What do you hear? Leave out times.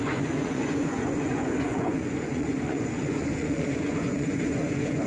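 Aircraft jet engine running: a steady, loud rumble with a thin, steady high whine above it. It starts and cuts off abruptly.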